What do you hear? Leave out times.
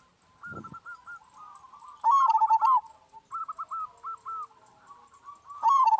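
A zebra dove (perkutut) cooing over and over.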